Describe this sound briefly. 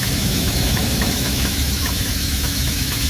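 Steady background hiss with a low hum under it.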